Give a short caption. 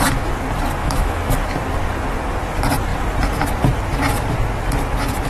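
Sharpie pen writing script on lined notebook paper: a quiet, irregular scratching of the tip across the page in short strokes, with a sharper stroke now and then.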